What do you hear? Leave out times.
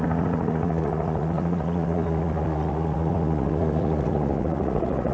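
Helicopter flying nearby.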